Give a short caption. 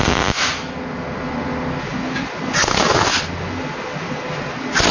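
MIG welder laying short stitch welds on a steel plate.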